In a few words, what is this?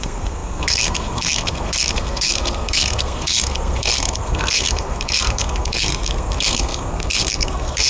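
ratchet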